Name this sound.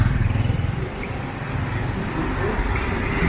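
motorbike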